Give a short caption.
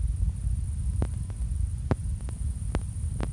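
Low steady background hum and rumble.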